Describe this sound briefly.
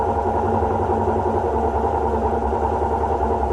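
Side-by-side UTV's engine idling steadily while the vehicle sits stopped, heard from the cab.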